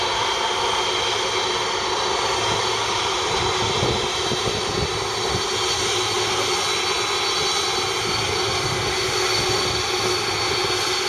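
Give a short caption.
Boeing 747-400's four jet engines running at low taxi thrust: a loud, steady whine over a rumbling roar.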